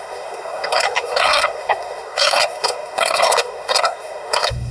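Small hand tools, a screwdriver and a pocket-knife blade, scraping and squeaking against a brass screw terminal and copper wire as it is fastened. The sound comes in a series of short, irregular strokes.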